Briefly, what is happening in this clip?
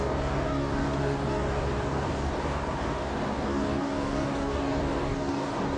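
Greenhouse ventilation or heating fans running: a steady hum with a few held tones over an even hiss.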